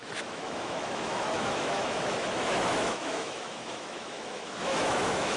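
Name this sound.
rain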